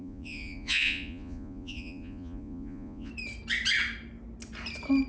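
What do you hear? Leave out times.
Cockatiel calling in repeated short, sharp chirps, some in quick pairs.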